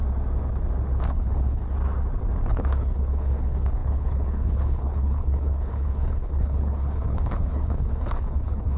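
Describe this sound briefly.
A car driving on a highway, heard from inside the cabin: a loud, steady low rumble of engine and tyres.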